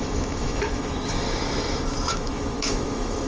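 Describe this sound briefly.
Metal spoon scraping thick peanut butter out of a plastic measuring cup into a stainless steel mixing bowl, with soft scrapes and several sharp clinks of spoon and cup against the bowl.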